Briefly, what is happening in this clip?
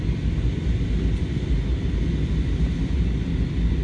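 Steady cabin noise inside an Airbus A320-200 airliner descending on approach: an even, deep rumble of engines and airflow with a fainter hiss above it.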